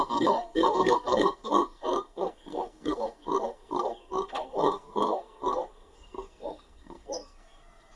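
Two red howler monkeys close up, giving a rapid series of short grunts, about three a second, that thin out and fade away about seven and a half seconds in. Faint birdsong follows.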